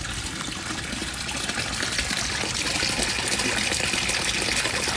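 Water trickling from a pipe outlet of the estate's irrigation system down into a concrete pit, a steady splashing that slowly gets louder.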